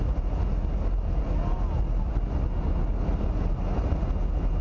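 Loud, steady engine and wind noise inside the cabin of a skydiving plane in flight.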